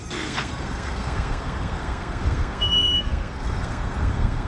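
A car driving, a steady low rumble of engine and road noise. A short high beep sounds about two and a half seconds in.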